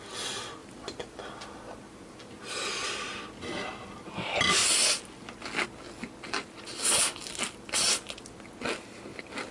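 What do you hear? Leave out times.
Crunchy fried food being bitten and chewed.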